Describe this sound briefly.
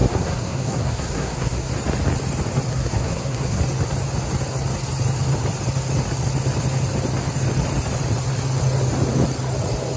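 Jet boat's Ford/Kodiak 2.4-litre inline-four inboard engine driving a Hamilton 751 jet unit, running steadily at speed under a haze of water and wind noise.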